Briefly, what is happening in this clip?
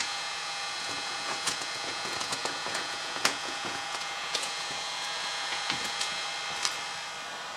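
Wagner heat gun blowing steadily.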